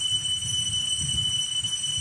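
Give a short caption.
Altar bells rung at the elevation of the chalice after the consecration.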